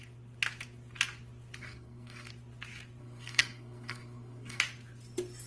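Hand-turned pepper mill grinding peppercorns, a gritty crunch with each twist, about every half second. A louder clatter comes near the end.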